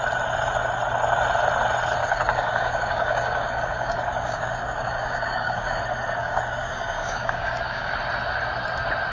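Helicopter's engine and rotor running steadily on the ground, a constant rushing noise over a low hum, during a ground-resonance test with one rotor blade off balance.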